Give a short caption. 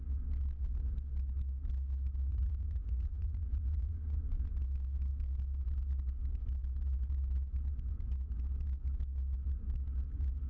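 Wind buffeting the camera's microphone as a bicycle rolls downhill on a gravel road: a loud, steady low rumble, with the faint crunch and patter of tyres on gravel beneath it.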